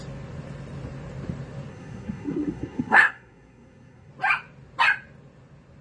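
Dachshund puppy play-barking at a kitten: four short, sharp, high barks, the first about two and a half seconds in and the rest roughly a second apart.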